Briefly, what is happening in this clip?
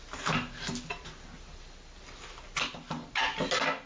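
Kitchen knife cutting a yellow bell pepper on a wooden cutting board.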